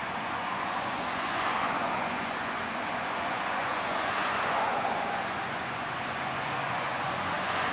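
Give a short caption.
Street traffic: cars passing one after another, each swelling and fading.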